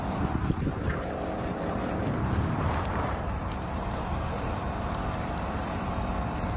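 A steady low rumble with wind noise on the microphone.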